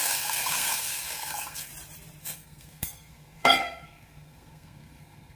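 Thin coconut milk poured in a steady stream into a stainless steel saucepan, splashing loudly for about two seconds and then tapering off. A few light knocks follow, then a metallic clank with a short ring about three and a half seconds in.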